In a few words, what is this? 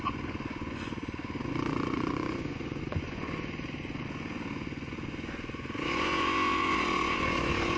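dirt bike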